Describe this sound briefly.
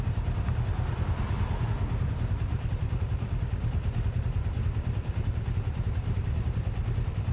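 1994 Kawasaki Vulcan 500's parallel-twin engine idling steadily, a strong, even low rumble.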